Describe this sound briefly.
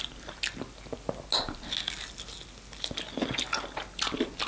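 Close-up chewing of crunchy air-fried chicken: irregular crisp crunches and wet mouth sounds.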